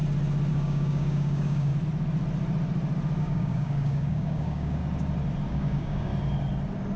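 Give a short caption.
Class 156 Super Sprinter diesel multiple unit heard from inside the carriage: its underfloor Cummins diesel engine drones steadily under power over the run of the wheels on the rails.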